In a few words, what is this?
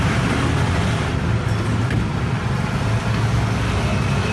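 traffic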